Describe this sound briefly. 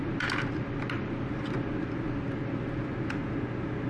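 Plastic clicks and knocks from handling a reusable 35mm film camera and film canister while fitting the film into its chamber.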